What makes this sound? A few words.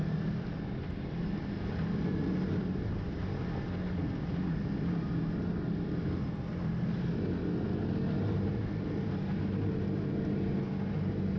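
snowmobile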